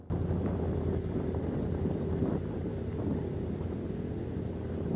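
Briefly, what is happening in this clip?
ATV engine running at low speed close by, a steady low drone with a higher engine note that wavers up and down.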